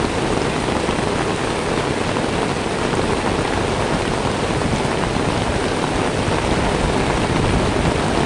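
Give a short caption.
Heavy rain falling steadily on a wet paved surface.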